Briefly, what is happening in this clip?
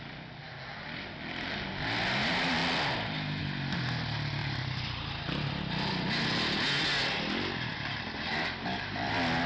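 Off-road racing motorcycles revving hard as they pass on a dirt race track, engine pitch climbing and dropping again and again as the riders shift gears and open and close the throttle, one bike after another.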